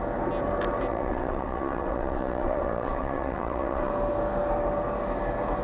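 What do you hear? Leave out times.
Steady room noise in a hall.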